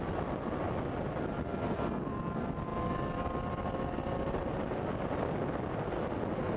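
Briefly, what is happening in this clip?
Honda Hornet 600's inline-four engine running steadily at highway speed, heard from a camera mounted on the motorcycle, under heavy wind noise on the microphone. The engine note drifts a little up and down as the throttle changes.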